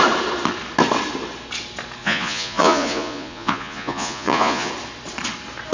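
Tennis rally on an indoor hard court: sharp pops of racket strings striking the ball and the ball bouncing, several a second at times, the loudest hits about every second and a half, each echoing briefly in the hall.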